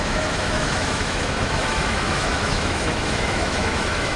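Steady roar of a twin-engine widebody airliner's jet engines as it rolls down the runway.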